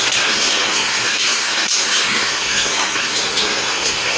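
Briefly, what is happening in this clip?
Light rain falling: a steady hiss with scattered sharper drops ticking close by.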